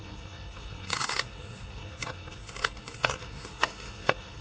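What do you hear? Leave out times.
Sharp, irregular clicks over a steady low hum.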